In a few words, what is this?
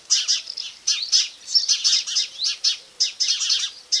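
songbird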